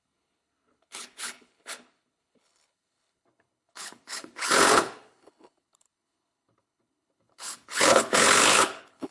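Cordless Milwaukee impact driver driving screws into plywood: a few short blips of the trigger, then two longer runs as the screws are driven home, the second the loudest.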